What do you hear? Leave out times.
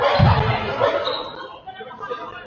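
A basketball bounced a few times on a gym's hardwood floor, low thuds that ring in the big hall, under voices of players and spectators calling out.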